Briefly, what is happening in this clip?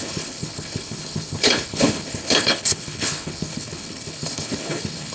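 Methi paratha sizzling in oil on a flat iron griddle (tawa) as it browns, while a steel spatula scrapes and clacks against the pan several times, pressing it down.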